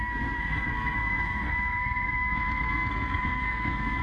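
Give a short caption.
Firefighting helicopter in flight, heard close up from its airframe: steady rotor and engine noise with a constant high turbine whine.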